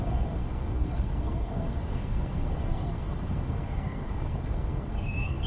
Soundscapes > Nature
TPE-011 Taiwan Park Birds & White Noise Background
A snapshot of sounds recorded in a park in Taiwan August 2025 with bird sounds, a dog barking irregularly, cars in background which sounds a little bit like "white noise".
Bird-sounds, Field-Recording